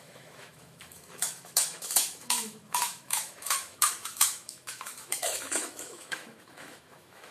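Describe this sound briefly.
Crisp fuchka (pani puri) shells cracking and crunching as they are broken open by hand and eaten.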